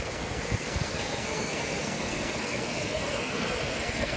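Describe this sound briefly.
Steady rush of water flowing through concrete fish-hatchery raceways and spilling over their weirs.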